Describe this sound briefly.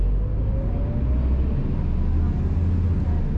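Scania K230UB city bus under way, heard from inside the cabin: its 9.3-litre five-cylinder Scania DC9 diesel and ZF Ecomat six-speed automatic drivetrain give a steady low drone.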